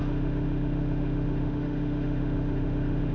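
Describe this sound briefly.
Kubota LX compact tractor's diesel engine idling steadily.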